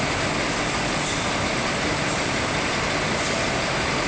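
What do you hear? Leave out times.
Steady mechanical noise of a bottled-water production line running: the shrink-wrap packing machine and its conveyor carrying film-wrapped bottle packs, an even, unbroken din.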